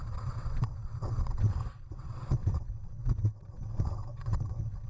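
A car running off the road into rough dirt, heard from a camera mounted on its outside. There is a loud low rumble and wind buffeting on the microphone, with a series of knocks and thumps as the car jolts over the ground.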